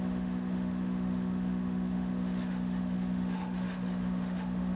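Wood chipper's engine running steadily at speed, a loud constant hum, with a scattering of faint clicks and rattles in the middle.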